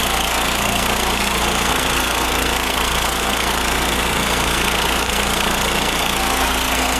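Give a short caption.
Portable 7,000-watt gasoline generator's engine running steadily on charcoal gas (carbon monoxide) fed from a charcoal gasifier.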